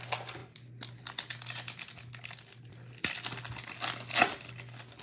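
Foil wrapper of a Panini Prizm basketball card pack crinkling and tearing as it is opened by hand, in irregular crackles with a sudden louder one about two and a half seconds in.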